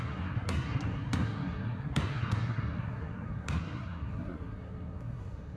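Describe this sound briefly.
Basketball bounced on a gym floor by a free-throw shooter, about half a dozen bounces at an uneven pace, each echoing briefly in the gym, over low chatter.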